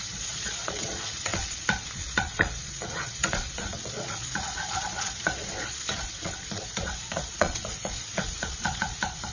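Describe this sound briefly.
Onion frying in hot oil with mustard seeds and curry leaves, sizzling steadily in the pan.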